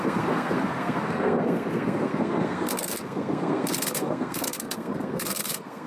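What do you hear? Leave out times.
A steady mechanical noise with occasional knocks.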